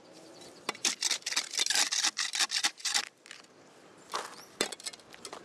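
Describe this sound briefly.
Steel spade blade chopping and scraping through turf, roots and soil, in irregular bursts of scrapes and clicks, with rustling as clumps of grass are pulled out by hand.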